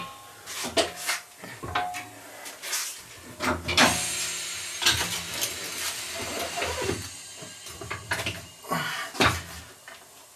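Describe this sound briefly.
Knocks and metallic clatter of a car wheel being handled and taken off a tyre-changing machine.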